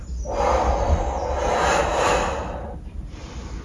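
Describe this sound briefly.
A person breathing hard during strenuous exercise.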